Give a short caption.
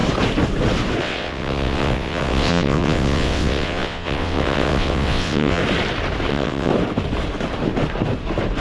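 Wind buffeting the microphone while snowboarding downhill, mixed with the scraping hiss of the board's edge across chopped snow.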